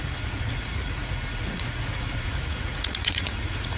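A steady low background hum, with a quick run of about five sharp computer-key clicks about three seconds in and a single faint click a little before that.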